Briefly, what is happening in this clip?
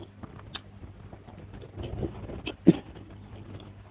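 Close-miked chewing and wet mouth sounds of someone eating fish, rice and vegetables by hand, a steady run of short sharp clicks and smacks.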